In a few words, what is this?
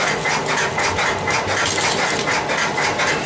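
wire handling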